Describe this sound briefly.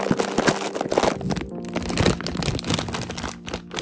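A foil-lined plastic candy pouch of Sour Jacks sour wedges being torn open and crinkled, a dense crackle of plastic.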